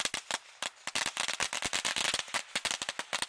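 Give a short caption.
A lit firework crackling with a dense stream of rapid pops.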